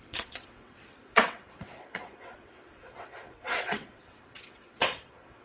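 Fingerboard clacking on a countertop: a series of sharp wooden clicks as the small deck pops and lands, the loudest about a second in and again near the end, with faint rolling of the tiny wheels between.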